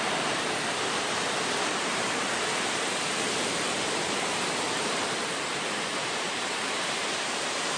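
Pacific Ocean surf breaking and washing on the beach: a steady, unbroken rush of water noise.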